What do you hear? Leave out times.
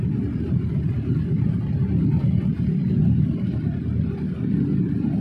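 Several sport motorcycles, green Kawasaki Ninjas among them, running together at idle: a steady engine sound with no clear revving.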